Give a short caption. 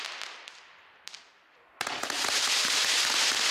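A multi-shot fireworks cake of 1.25-inch shots firing.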